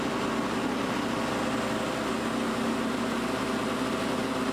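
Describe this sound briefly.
Black & Decker Lawn Hog MM575 corded electric mulching mower's motor running steadily at full speed, with a strong hum and a whirring hiss. It is running on house power with a new rectifier fitted in place of the shorted one, so the repair is holding and the fuse is not blowing.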